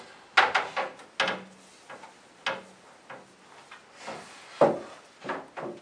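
Wooden side rail of a Today's Baby Sarasota convertible crib knocking and clunking against the crib's end panels as it is lifted and fitted into place. It is a series of sharp knocks, the loudest about four and a half seconds in.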